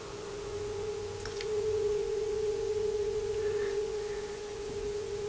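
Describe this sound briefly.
A steady, single-pitch beat tone from the Uniden 2020 transceiver's receiver audio: the signal generator's carrier at the IF frequency getting through as the IF null is misadjusted.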